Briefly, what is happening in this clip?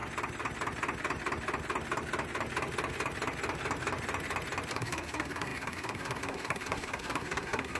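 Turbocharged diesel engine of a Swaraj 724 tractor idling steadily, heard up close in the engine bay with an even, rapid chugging pulse.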